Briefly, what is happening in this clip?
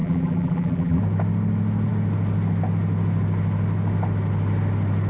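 Ford Mustang GT V8 running through a Flowmaster Outlaw Series axle-back exhaust, heard inside the cabin with the windows down as the car drives along.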